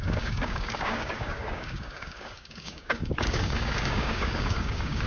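Helmet-camera audio of a mountain bike descending a dirt trail: steady rumbling noise of tyres on dirt and wind on the camera microphone, with the bike rattling. The noise dips briefly about two and a half seconds in, then a few sharp clicks come and the rumble returns.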